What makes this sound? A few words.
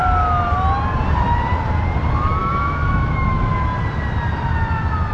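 siren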